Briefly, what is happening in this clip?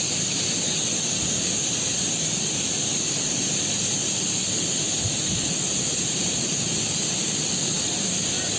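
Floodwater of a swollen river rushing and churning around bridge piers.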